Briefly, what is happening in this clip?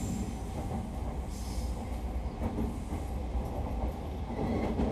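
Interior running noise of a JR East 209 series electric train's motor car: a steady rumble of wheels on rail with some wheel squeal.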